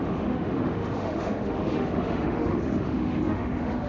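A Yak-52's nine-cylinder M-14P radial engine and propeller running steadily during an aerobatic manoeuvre.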